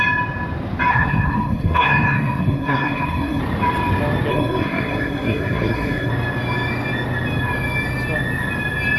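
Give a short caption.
An O-Train diesel railcar pulling into a station over a steady low rumble.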